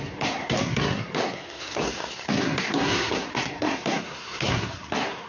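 Aerial fireworks bursting in quick succession, sharp bangs about three a second, with a spell of crackling about three seconds in.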